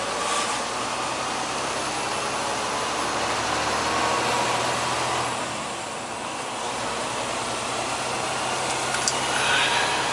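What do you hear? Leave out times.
Semi truck's diesel engine and road noise heard from inside the cab while driving. The engine note rises and falls several times as the truck changes speed.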